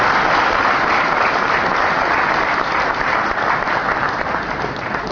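Audience clapping steadily, easing off gradually near the end.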